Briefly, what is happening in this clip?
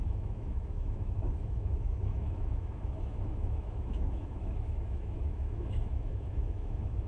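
Passenger train running at speed, heard from inside the carriage.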